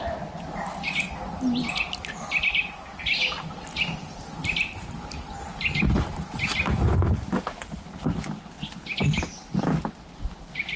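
A small bird repeating a short, high chirp about twice a second. Midway, a few dull knocks and thumps come from the inflatable boat and its oars being handled.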